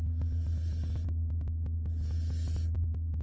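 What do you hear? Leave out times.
Barn owl nestling's hissing begging calls.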